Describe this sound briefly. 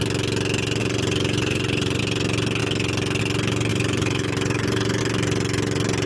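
Engine of a motorized outrigger boat running steadily at cruising speed, its firing pulses even and unchanging, over a steady hiss of water rushing past the hull.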